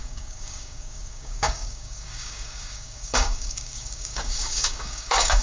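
Chicken burger patties starting to sizzle faintly on a hot OptiGrill contact grill, with a few knocks as they are laid on the ribbed plate. The grill's lid shuts with the loudest clack about five seconds in.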